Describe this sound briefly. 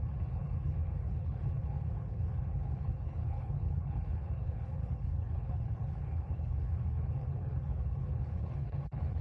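Dubai Metro train's steady low running rumble, heard from inside the front car as it travels along the elevated track.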